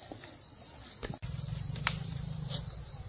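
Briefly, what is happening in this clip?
Insects chirring in a steady, high-pitched drone, with scattered sharp clicks.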